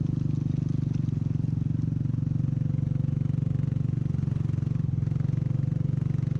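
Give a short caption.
A 2016 Honda Rubicon ATV's engine running steadily at low speed as it crawls through shallow muddy water.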